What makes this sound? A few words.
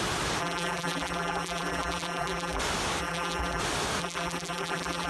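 river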